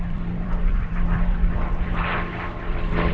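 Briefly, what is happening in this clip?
A P-51D Mustang's Merlin V12 engine and propeller drone steadily in a display fly-by, growing gradually louder and rougher as the aircraft comes closer.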